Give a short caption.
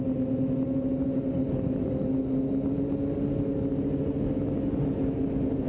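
Sport motorcycle engine running at a steady highway speed, its pitch drifting slowly up and down, over constant wind noise.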